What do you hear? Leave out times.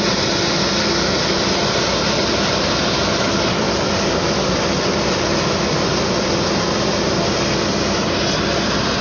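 Steady drone of idling engines with a constant hum.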